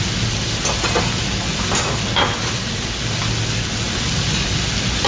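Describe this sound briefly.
Pork belly slices and minari frying on a tabletop grill pan with a steady sizzle, broken by a few short clicks and knocks as the food is turned with tongs and chopsticks.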